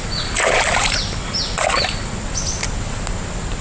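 Two brief splashes, about half a second and nearly two seconds in, from a hooked snakehead thrashing at the water surface. A bird calls over and over in short, high, falling chirps.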